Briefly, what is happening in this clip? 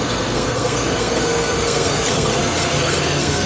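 HEM 1200A automatic horizontal band saw running, its blade cutting through a metal tube under coolant: a steady machine whir with a held mid-pitched tone and a low hum underneath.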